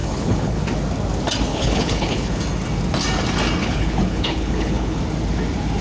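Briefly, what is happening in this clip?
Railway passenger coaches rolling along yard track: a steady rumble of wheels on rail, with irregular clicks and knocks as the wheels cross rail joints.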